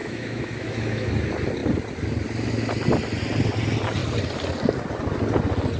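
Aircraft on landing approach over the sea: a low, steady engine drone that grows slightly louder as it nears, with wind buffeting the microphone.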